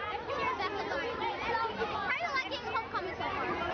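Children chattering, several voices talking over one another.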